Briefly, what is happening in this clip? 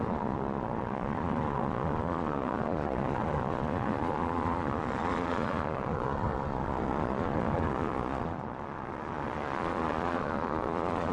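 Steady road traffic, with cars swelling past one after another.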